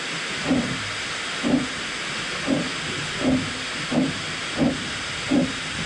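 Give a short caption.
Talyllyn Railway No.3 'Sir Haydn', a narrow-gauge 0-4-2 saddle-tank steam locomotive, hissing steadily.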